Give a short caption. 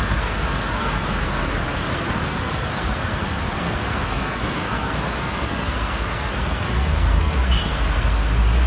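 Steady wash of distant road traffic heard from high above.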